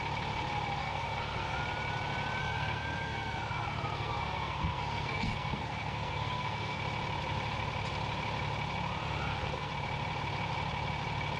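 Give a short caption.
Emergency vehicles idling amid freeway traffic noise.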